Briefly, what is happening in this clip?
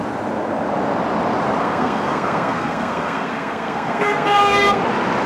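Steady highway traffic noise from passing cars and trucks.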